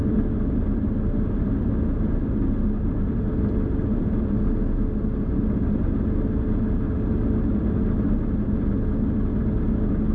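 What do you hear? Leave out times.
Diesel engine of a New Holland TX combine harvester running steadily at working speed during harvest, with a faint constant whine over the low engine noise.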